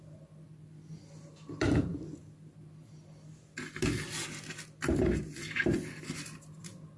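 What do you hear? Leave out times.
Irregular kitchen handling sounds: rustling and crinkling like a packet being torn open, light clinks of utensils, and a few knocks.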